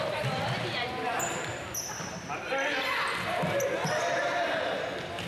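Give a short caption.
Many young people's voices calling and chattering in an echoing sports hall, mixed with frequent short squeaks of sneakers on the gym floor and the patter of running feet.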